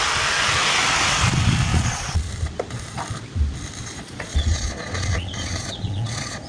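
Stick (arc) welder's arc crackling steadily for about two seconds as a bead is laid on a steel wheel rim to thicken the weld, then it stops. Scattered light knocks and clicks follow.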